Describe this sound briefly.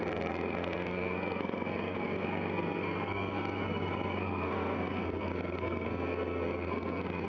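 Motorcycle engine running steadily at road speed, heard from the bike itself.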